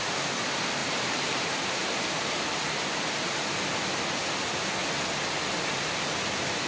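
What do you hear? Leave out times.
Heavy rain pouring steadily onto a street.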